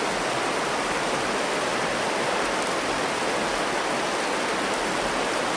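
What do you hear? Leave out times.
Shallow river water flowing steadily over a stony bed: an even, unbroken hiss of moving water with no pauses or separate splashes.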